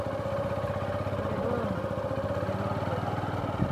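Motorcycle engine running steadily at low speed.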